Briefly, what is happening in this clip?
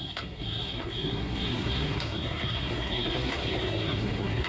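Steel cleaver chopping goat meat on a wooden stump: a few separate sharp knocks, over the steady rumble of an idling engine.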